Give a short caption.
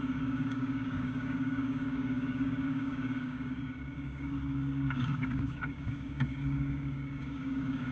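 Tractor engine running steadily as it pulls a forage harvester chopping corn silage, a constant drone with a strong steady tone.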